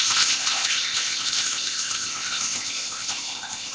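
Water flowing and trickling over rocks in a shallow stream: a steady, even rush that eases slightly toward the end.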